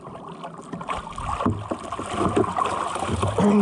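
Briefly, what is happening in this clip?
Water sloshing and splashing against a catamaran's hull and stern step.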